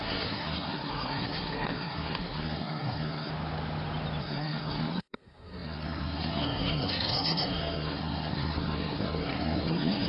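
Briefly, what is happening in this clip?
Birds chirping: a few short, high calls now and then over a faint steady low hum.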